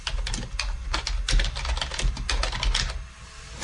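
Typing on a computer keyboard: a fast, uneven run of keystrokes that stops near the end.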